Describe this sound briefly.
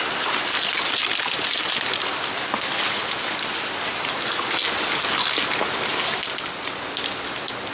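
Scattered crackles and sharp clicks over a steady soft hiss: a wood fire crackling, with small knocks of a knife and dishes during a meal.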